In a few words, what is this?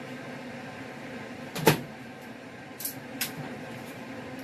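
microwave door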